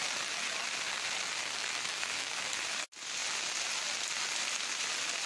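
Steady rain falling on a wet street, an even hiss. It breaks off for a moment about halfway through, then resumes.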